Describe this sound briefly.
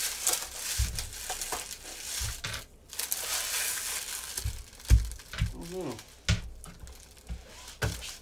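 Crinkling and crumpling of packaging being handled and cleared off a table, in two long stretches, with a few sharp thumps of objects being set down or moved.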